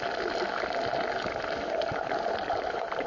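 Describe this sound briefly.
Muffled underwater gurgling and water movement picked up by a camera in a waterproof housing.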